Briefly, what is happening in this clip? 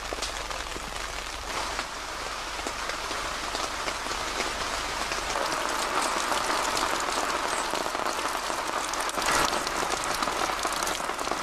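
Heavy rain falling on tent and tarp fabric.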